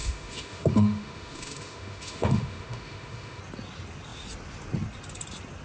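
Chunks of peeled potato cut off with a knife and dropping into a steel pot of water, each landing with a short plop. There is one plop about a second in, a louder one with a quickly falling pitch about two and a half seconds in, and a fainter one near five seconds.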